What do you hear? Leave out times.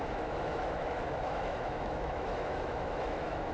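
Electric train running at speed through a tunnel, heard from inside the rear cab.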